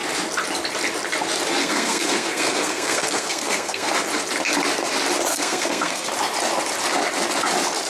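A litter of puppies eating from bowls: faint, irregular wet lapping and chewing clicks.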